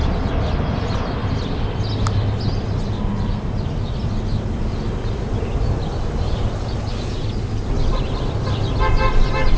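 Outdoor ambience: small birds chirping over a steady low rumble, with a short run of repeated chirps near the end.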